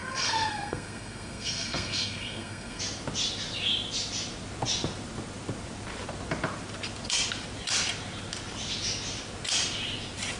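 A Crucial DDR4 laptop RAM module being handled and pressed into a laptop memory slot. There is light scraping and tapping, then three sharp clicks in the second half as the module seats and the slot's side clips latch.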